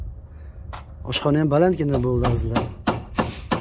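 A drawn-out voice with a wavering pitch, then rapid sharp knocks about four a second, evenly spaced, from about halfway through.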